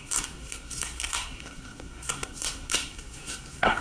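A deck of tarot cards being shuffled by hand: an irregular run of soft card clicks and flicks.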